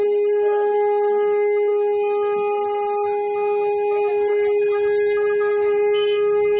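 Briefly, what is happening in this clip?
Conch shell (shankha) blown in one long blast held at a single steady pitch, loud and unbroken.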